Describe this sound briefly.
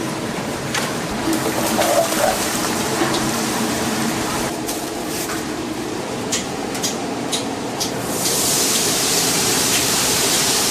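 Chicken deep-frying in a cauldron of hot oil.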